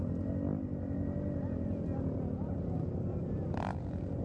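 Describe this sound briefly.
Several motorcycle engines running and revving together as a big pack of street bikes rides and bunches up at low speed.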